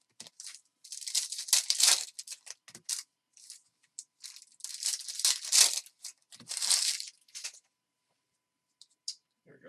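A foil trading-card pack being torn open and crinkled in the hands: several crackly bursts of tearing and crinkling wrapper, stopping about seven and a half seconds in.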